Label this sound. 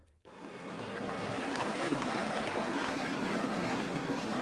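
ocean waves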